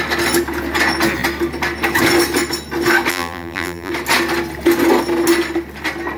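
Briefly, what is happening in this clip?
Mini excavator at work: its engine runs as a steady low drone under a whine that comes and goes, while its steel bucket knocks and scrapes repeatedly against concrete and rubble.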